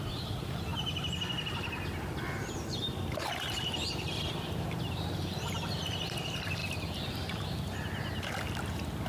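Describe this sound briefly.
Small birds chirping again and again over a steady low background rumble, with a few knocks and light splashes as a bamboo-and-net prawn trap is handled in the water.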